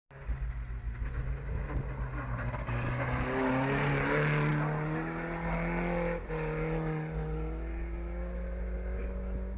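A Volvo 360 rallycross car's engine revving hard through a gravel corner, its note climbing steadily for a few seconds, dipping briefly at a gear change and then holding high, over a strong low rumble.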